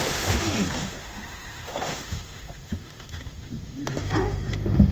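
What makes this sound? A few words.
boat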